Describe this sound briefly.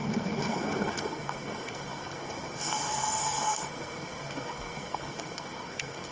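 Scuba diver breathing through a regulator underwater: burbling exhaled bubbles.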